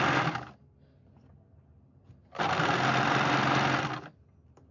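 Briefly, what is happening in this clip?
Electric home sewing machine stitching in separate runs with pauses between them.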